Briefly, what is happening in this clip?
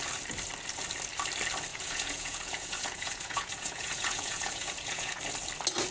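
Chicken pieces in tomato sauce sizzling in a pan while a metal ladle stirs them.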